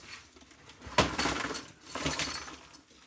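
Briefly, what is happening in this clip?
Small mixed aluminium scrap pouring out of an upturned plastic crate onto a workbench, clattering and jingling.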